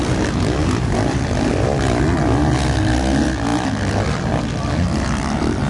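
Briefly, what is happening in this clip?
Several motocross bikes racing, their engines revving up and down with many overlapping, wavering pitches.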